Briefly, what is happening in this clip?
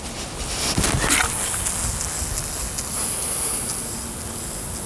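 A long-distance carp-rod cast.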